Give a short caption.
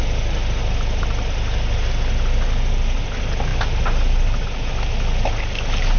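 2020 Ford Ranger 4x4 driving off-road: a steady low rumble of engine and tyres, with scattered knocks and clicks from the rough ground.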